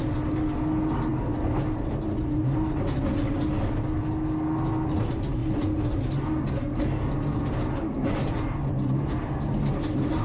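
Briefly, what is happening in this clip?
Jeep Cherokee prerunner's engine running hard, heard inside the cab, its pitch stepping up and down with throttle and shifts. Frequent knocks and rattles come from the truck driving fast over rough dirt.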